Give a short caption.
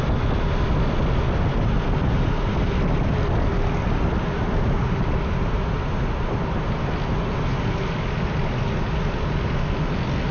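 Wind buffeting the microphone of a camera on a moving bicycle: a loud, steady rush with a strong low rumble.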